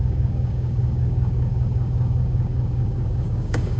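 Steady low rumble of a car heard from inside the cabin while it moves slowly, with a faint click near the end.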